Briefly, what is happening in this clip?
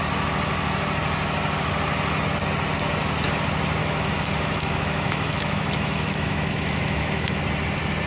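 Open wood fire crackling, with scattered sharp pops, over a steady low engine-like hum that is the loudest sound.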